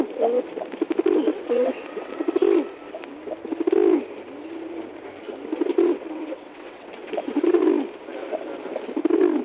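Domestic pigeons cooing, low rolling coos repeated every second or two.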